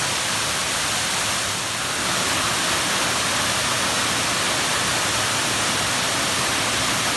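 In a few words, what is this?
waterfall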